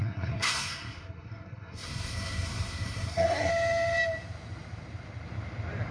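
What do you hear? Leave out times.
TU2 narrow-gauge diesel locomotive approaching with a passenger train, its diesel engine rumbling steadily and growing louder as it draws close.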